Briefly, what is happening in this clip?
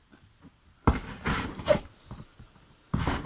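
Knife blade cutting along the taped seam of a cardboard box, scratchy slicing noise.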